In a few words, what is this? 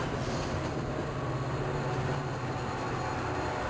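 train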